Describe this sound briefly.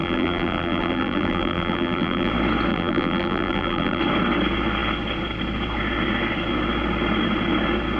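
Icom IC-746Pro HF transceiver's receiver hiss and static through its speaker in USB as the dial is tuned across a band with almost no signals, with a few faint steady whistles. The bands are in very poor condition.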